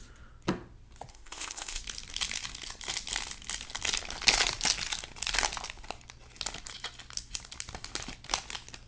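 Plastic wrapper of a Topps Opening Day baseball card pack being torn open by hand and crinkling, a dense crackle that is loudest about halfway through.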